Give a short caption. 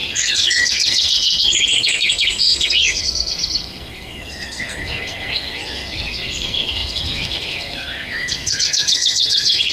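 Recorded birdsong ambience: several songbirds chirping and trilling together.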